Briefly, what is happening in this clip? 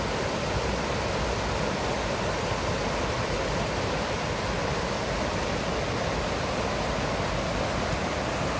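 Stream water rushing in white rapids over and between a line of concrete stepping stones: a steady rush of water.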